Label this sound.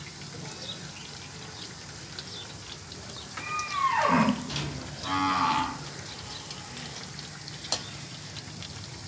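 cow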